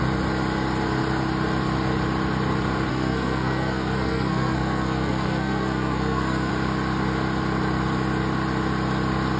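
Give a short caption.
Pressure washer engine running steadily at a constant pitch while water is sprayed through the wand.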